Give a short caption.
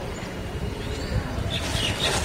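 Birds chirping faintly.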